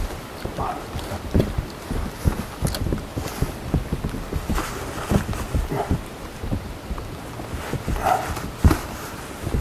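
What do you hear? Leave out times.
Boots stepping and shuffling on rocky ground: an irregular series of soft knocks and scuffs.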